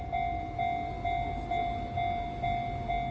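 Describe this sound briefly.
Railway level crossing warning bell ringing.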